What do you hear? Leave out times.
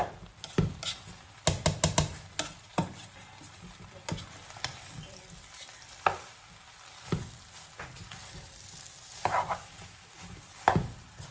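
A spatula stirring and tossing rice noodles and vegetables in a hot pan, knocking and scraping against the pan at irregular moments.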